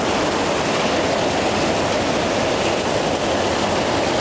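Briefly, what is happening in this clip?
Heavy rain and runoff water splashing down from a roof drain, a loud steady rush.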